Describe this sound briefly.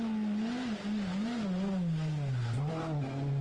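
Rally car engines revving hard, the pitch rising and falling again and again through gear changes and lifts off the throttle.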